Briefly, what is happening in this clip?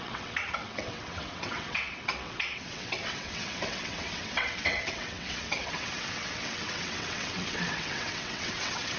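Sliced mushrooms sizzling in oil in a nonstick wok.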